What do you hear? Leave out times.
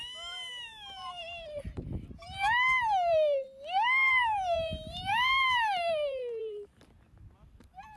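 A high-pitched voice wailing in long, drawn-out cries that rise and fall in pitch, several in a row with short pauses between them, and low rumbles in the gaps.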